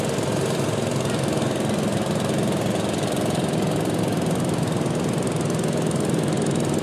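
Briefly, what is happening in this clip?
Small garden tractor engines running steadily, a mix of several machines idling and driving past.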